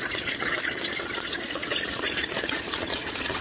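Water running steadily over the ribbed matting of a gold cube sluice, an even, continuous splashing.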